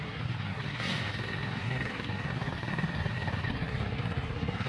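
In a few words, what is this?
engine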